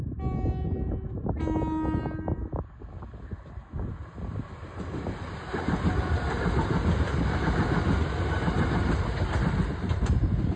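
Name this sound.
train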